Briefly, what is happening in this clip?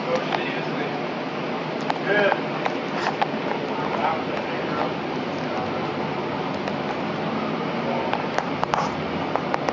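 Steady background noise inside a light rail train car standing at a station, with indistinct voices of passengers.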